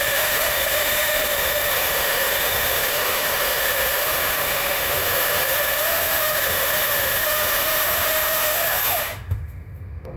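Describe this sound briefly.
Battery-powered electric chainsaw running under load as it cuts through a flowering plum branch, its motor pitch wavering as the chain bites.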